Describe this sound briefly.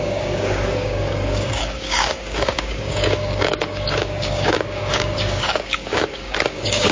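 Thick, soft frost being scraped and pulled off the walls of a chest freezer by hand, its ice crystals crunching and crackling in a dense run of small clicks.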